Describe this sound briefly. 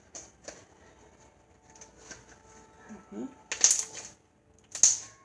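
Homemade slime being kneaded and squeezed by hand, giving scattered sticky clicks and squelches.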